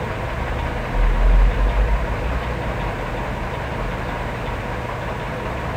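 Steady background hiss with a faint hum, and a brief low rumble about a second in.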